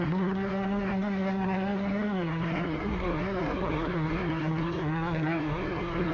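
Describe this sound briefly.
JJRC X1 quadcopter's brushless motors and propellers humming steadily under heavy wind noise on the onboard camera's microphone.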